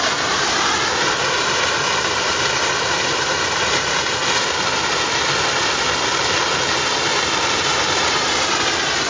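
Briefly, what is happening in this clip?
Large leaf-blower-fed rocket casting burner firing steadily.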